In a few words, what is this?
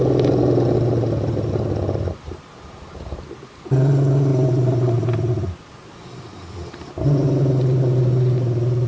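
dog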